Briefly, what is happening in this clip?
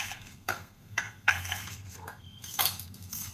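Kitchen knife chopping boiled noodles in a stainless steel bowl: the blade knocks and scrapes on the bowl's metal bottom in an irregular string of clinks.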